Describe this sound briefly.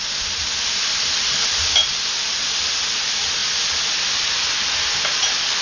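Salmon steaks and asparagus sizzling on an electric griddle.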